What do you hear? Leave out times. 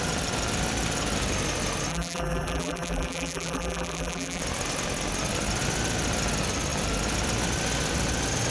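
Engine running at idle, a low steady drone with a faint whine that slowly rises and falls in pitch.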